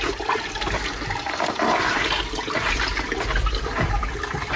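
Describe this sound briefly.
Footsteps of people carrying a canoe overhead over a rocky portage trail. First come a few sharp steps on rock.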